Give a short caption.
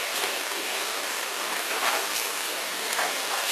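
Shallow stream running steadily, with irregular splashing and sloshing as a person wades through the water and works in it with her hands.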